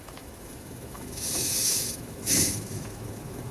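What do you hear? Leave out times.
Two bursts of hissing.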